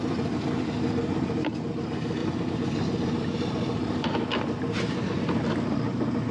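Boat's outboard motor idling steadily, with a few short sharp knocks about two and four seconds in.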